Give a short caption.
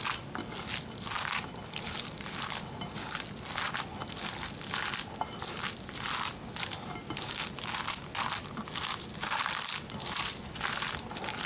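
Hands squishing and kneading a moist veggie burger mix in a bowl.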